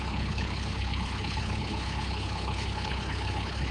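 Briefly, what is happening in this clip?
An engine idling steadily.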